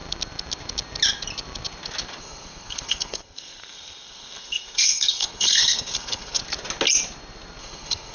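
Lovebirds chattering in rapid high chirps, then giving several loud shrill squawks, the loudest about seven seconds in.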